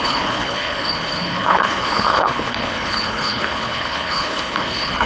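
Insects chirping steadily in a high, repeating pattern, with two footsteps on the leaf-littered forest floor about one and a half seconds in.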